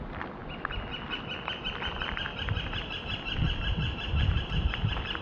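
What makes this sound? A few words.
animal call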